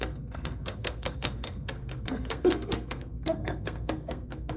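Rapid, irregular sharp clicking, about five or six clicks a second over a low rumble, stopping shortly before the end.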